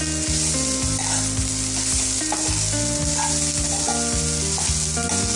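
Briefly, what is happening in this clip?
Grated coconut frying in oil in a nonstick kadai with a light sizzle, while a spatula stirs and scrapes it with frequent short scraping strokes.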